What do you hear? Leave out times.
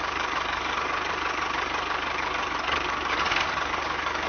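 Tractor engine running steadily at idle, with two faint clicks.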